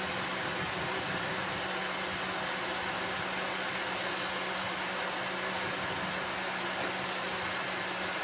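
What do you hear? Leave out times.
Boatyard travel lift's engine running steadily with a constant hum as it lowers a sailboat into the water.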